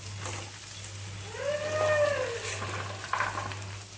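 A cat meows once: a single call about a second long that rises and then falls in pitch, over a faint steady low hum.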